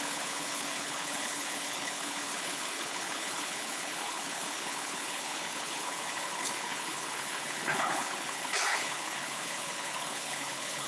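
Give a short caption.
Quint fire truck's diesel engine idling steadily.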